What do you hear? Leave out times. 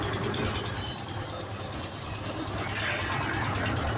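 An engine running steadily with a constant low hum under general construction-site noise.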